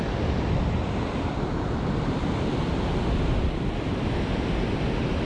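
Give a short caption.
Whitewater rapids on a large river: a loud, steady rush of churning water, heavy in the low end, with no breaks.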